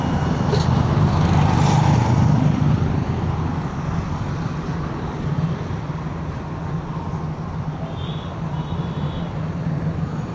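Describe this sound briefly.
Street traffic going by, motorbikes and cars.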